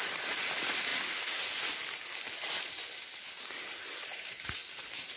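Steady high-pitched drone of jungle insects, with faint rustling and steps through undergrowth beneath it.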